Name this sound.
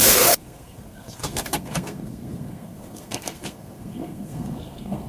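frying pan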